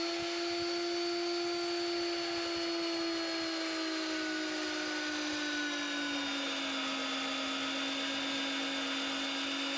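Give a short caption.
Vevor BRM-35 magnetic drill press motor spinning up and driving a twist drill bit through half-inch hot-rolled steel plate in one continuous pass.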